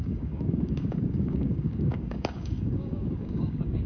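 Wind buffeting the microphone outdoors, with a few sharp knocks cutting through, the loudest about two and a half seconds in.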